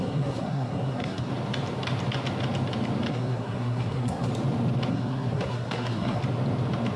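Scattered, irregular light clicks of a computer keyboard and mouse being worked, over a steady low hum.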